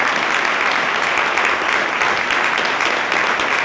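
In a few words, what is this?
applause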